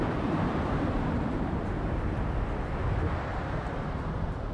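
Steady rushing of water spray falling back onto the lake as the Dubai Fountain's jets die down at the end of a show, slowly fading.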